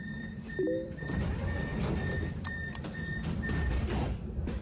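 City street traffic: a steady low rumble of passing vehicles, swelling near the end, with a short pitched sound about a second in and a high beep that keeps repeating.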